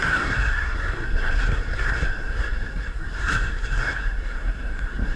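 Motorboat under way, its engine running steadily with water rushing along the hull.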